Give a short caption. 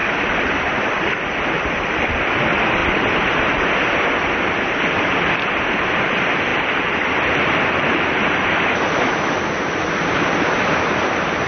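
Steady rushing of a fast-flowing river swollen by flood water.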